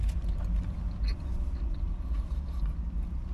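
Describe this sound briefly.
Chewing and wet mouth noises of a man eating a burrito close to the microphone, with small clicks now and then, over a steady low rumble.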